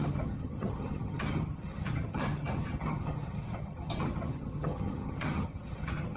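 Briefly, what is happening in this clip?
Motor-driven platen letterpress running.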